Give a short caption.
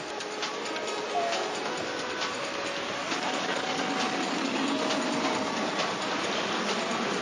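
Busy city street noise picked up on a handheld camcorder: a steady wash of traffic with indistinct voices of people around.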